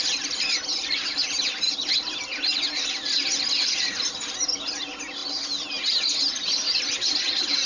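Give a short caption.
A flock of red-cowled cardinals calling together, a dense, continuous chatter of overlapping high chirps and squeaky notes.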